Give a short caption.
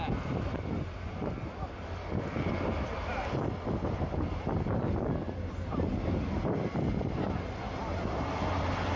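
Airbus A380's four turbofan engines heard from the ground as the airliner banks and flies past, a steady jet rumble with a thin whine, mixed with nearby voices.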